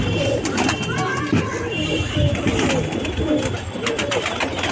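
A flock of domestic pigeons cooing, many short coos overlapping, with scattered sharp clicks and one loud knock just under one and a half seconds in.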